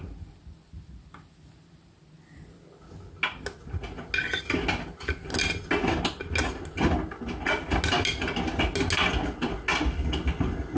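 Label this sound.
washing machine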